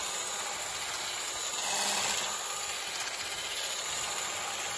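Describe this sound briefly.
Electric hand mixer running steadily, its beaters whipping cream and strawberry purée in a bowl to thicken it.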